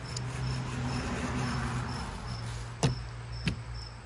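Catfish skin being torn away from the fillet by hand, a soft rising tearing noise for a couple of seconds, followed by two sharp clicks about three seconds in. Crickets chirp steadily behind it, about three chirps a second, over a low steady hum.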